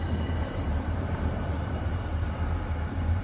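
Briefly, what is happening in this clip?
Diesel-electric freight locomotive running with a steady low engine rumble as it moves slowly along the track at the head of a freight train.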